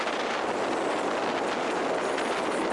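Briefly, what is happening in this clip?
Loud, steady rush of wind buffeting the microphone on a motorboat running at speed, mixed with the boat's engine and water noise.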